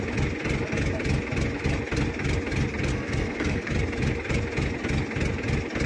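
Heavy diesel engine idling with a steady, even throb.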